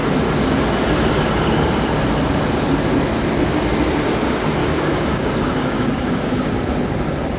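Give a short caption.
V/Line VLocity diesel railcar set passing close by, its diesel engines humming under the rumble of wheels on rail.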